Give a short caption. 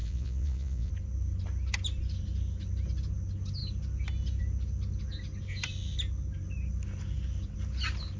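Low, steady rumble throughout.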